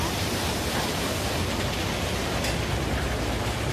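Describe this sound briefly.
Automated tunnel car wash running: water spraying and cloth curtain brushes washing over a car, a steady rushing hiss over a low machinery hum.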